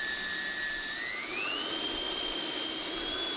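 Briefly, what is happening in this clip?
Twin electric ducted fans of a large RC Boeing 777-9X model airliner running up.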